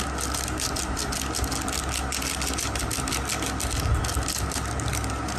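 Hands squishing and rubbing a wet spice marinade into raw chicken drumsticks in a steel bowl: a rapid, irregular run of small sticky clicks that thins out near the end, over a steady low hum.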